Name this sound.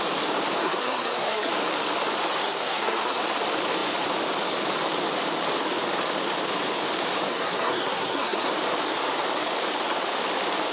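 helicopter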